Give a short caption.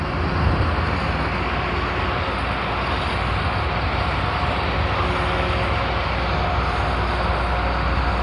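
Steady rumble of nearby vehicle traffic outdoors, even throughout, with a faint engine hum.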